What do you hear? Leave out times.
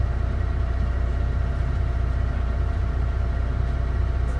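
DAF DB250 double-decker bus's diesel engine idling steadily.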